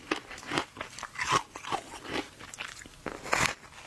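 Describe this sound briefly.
Close crunching bites and chewing of a block of frozen ice dusted with matcha powder.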